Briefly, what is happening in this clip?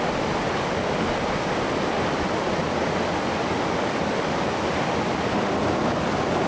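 Mountain valley stream running, a steady, even rush of water with no breaks.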